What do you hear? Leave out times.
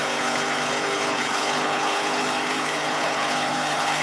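Mud bog truck engine held at high revs.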